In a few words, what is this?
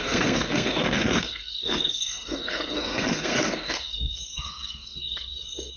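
sack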